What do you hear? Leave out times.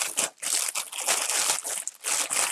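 Clear plastic packaging bag crinkling and rustling as it is handled and worked open around a coiled expandable garden hose.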